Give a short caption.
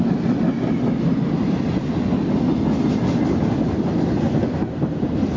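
A long freight train of tank cars, covered hoppers and boxcars rolling past close by, a steady loud rumble of wheels on rails.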